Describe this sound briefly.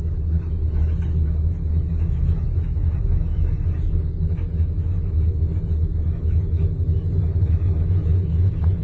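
Steady loud low rumble inside a moving gondola cabin, with a faint steady hum above it.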